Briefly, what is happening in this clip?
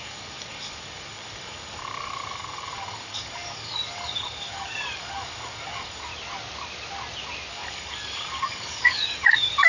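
Turkey yelping.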